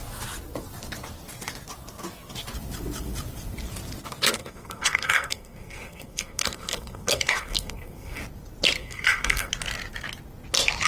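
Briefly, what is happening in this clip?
Eggs cracked one after another into a glass bowl, a run of sharp cracks and taps.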